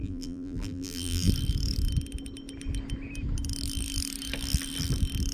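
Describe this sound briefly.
Fishing reel clicking and ratcheting as a hooked bass is fought and reeled in, over a steady low hum and an irregular low rumble.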